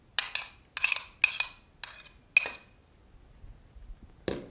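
Metal spoon clinking and scraping against a small plate as chopped chile is pushed off into a bowl, about half a dozen sharp clinks over two seconds. A single knock near the end as the plate is set down on the table.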